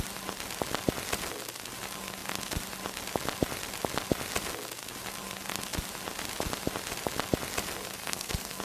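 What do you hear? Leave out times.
Old-film soundtrack noise: steady dense crackling and hiss with a faint low hum that cuts in and out in a repeating pattern.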